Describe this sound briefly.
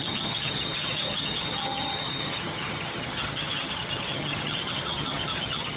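Crickets chirping at night in rapid, repeating high pulses.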